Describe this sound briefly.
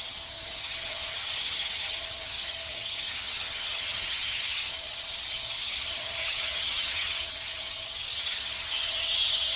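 Norfolk & Western 611, a 4-8-4 steam locomotive, approaching slowly with its cylinder cocks open.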